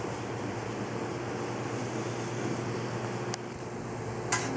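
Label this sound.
room hum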